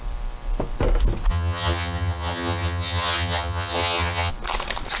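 Foil wrapper of a Panini Mosaic baseball card pack being torn open and crinkled, a run of irregular crackling tears that starts about a second in and grows busier toward the end.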